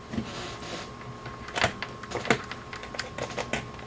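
The Kasuntest ZT102 multimeter's rotary function dial is turned by hand, and its detents click a few times, with two sharper clicks near the middle.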